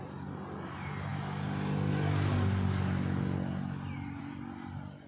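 A motor vehicle driving past, its engine and tyre noise swelling to a peak about two and a half seconds in and then fading away. A couple of short, faint high chirps sound over it.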